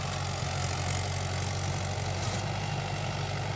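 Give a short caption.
Mahindra tractor's diesel engine running steadily under load as it drives a rotavator through dry soil.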